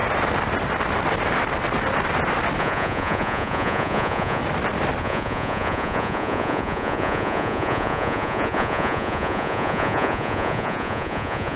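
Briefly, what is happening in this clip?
Steady rush of riding wind over the microphone of a camera mounted on a moving sport motorcycle.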